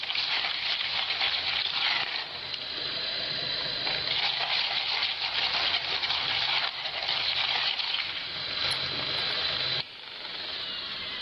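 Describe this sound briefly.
IKA Vibrax VXR vibrating shaker running with a plastic cup of sand-filled geopolymer cement paste held on its platform: a steady gritty hiss and rattle with a faint high whine.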